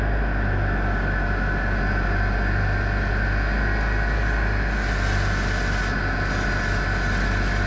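Steady mechanical hum from the farm's water system, with water rushing through the PVC lines as the ball valves are opened to restore water after a line repair. A brief hiss rises about five seconds in.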